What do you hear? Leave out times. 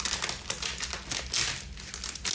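Plastic packaging crinkling and rustling as it is handled and an item is pulled out of it, in irregular bursts.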